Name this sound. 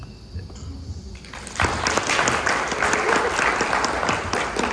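applause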